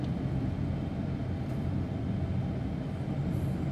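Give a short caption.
Steady drone of engine and road noise heard inside a Daihatsu Ayla's cabin as it drives along.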